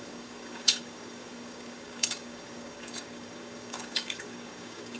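A few faint, short crackles as a fried chicken drumstick is picked and pulled apart with the fingers, over a steady faint hum.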